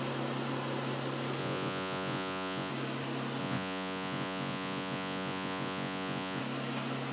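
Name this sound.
machine hum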